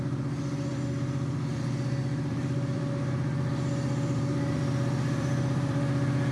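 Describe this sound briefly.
A railway locomotive's engine running steadily with a low hum.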